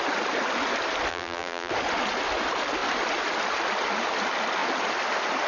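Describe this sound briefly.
Shallow rocky stream running steadily over stones, an even water noise throughout.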